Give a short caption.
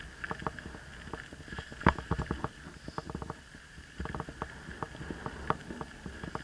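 Mountain bike rolling fast over a rough gravel and dirt track, rattling with frequent irregular knocks as it jolts over the stones.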